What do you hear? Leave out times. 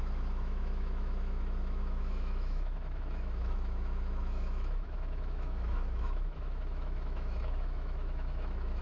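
Truck diesel engine running steadily to drive a Hiab 102 loader crane's hydraulics.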